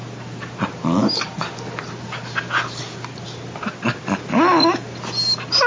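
A corgi vocalizing in short pitched grumbles and whines, a brief one about a second in and a longer one about four and a half seconds in, then a loud, sharp call falling in pitch near the end.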